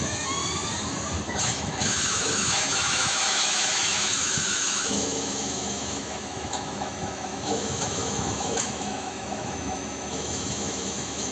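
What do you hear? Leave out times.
CNC lathe facing and turning a workpiece held in a three-jaw chuck.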